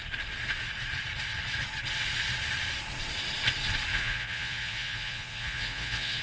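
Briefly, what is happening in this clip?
Snowboard sliding and scraping over packed snow: a steady rushing hiss that swells and eases as the rider turns, with wind rumbling on the microphone.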